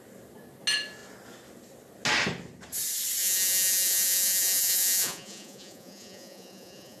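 A short ringing clink and then a sharp knock at the kitchen sink, followed by the faucet running for about two and a half seconds before it is shut off abruptly.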